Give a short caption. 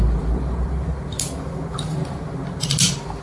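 Small screwdriver clicking and tapping against the metal housing of a fiber laser galvo scanner head as its screws are worked.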